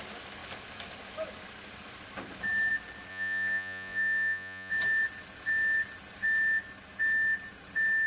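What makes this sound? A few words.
reversing alarm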